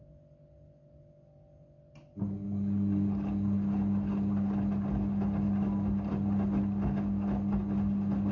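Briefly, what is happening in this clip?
Midea front-loading washing machine turning its drum during the rinse: a steady motor hum with water and clothes sloshing.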